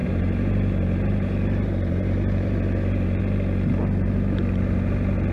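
Honda CBR600RR's inline-four engine running steadily at low revs as the motorcycle rolls slowly, with no revving.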